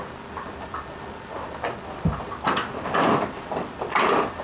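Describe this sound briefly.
Hard plastic kiddie pool scraping and knocking on carpet as it tips up onto its side.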